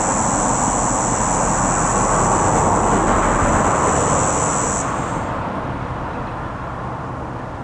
Rte d'Aix, Chindrieux, France - cigales dans les platanes
Dans la côte de Groisin quelques cigales se manifestent dans les platanes, au milieu de la circulation routière.